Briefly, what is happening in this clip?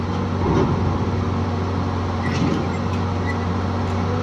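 Tata Hitachi crawler excavator's diesel engine running steadily under hydraulic load, its tone shifting a few times as the boom and tracks work, with a few brief metallic knocks.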